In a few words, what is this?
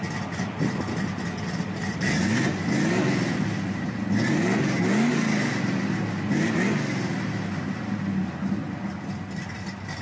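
car engine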